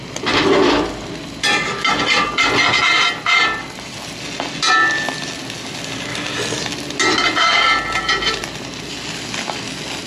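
Metal spatula scraping and clinking against a cast iron skillet in several bursts as eggs are folded and turned, over a steady sizzle of eggs frying.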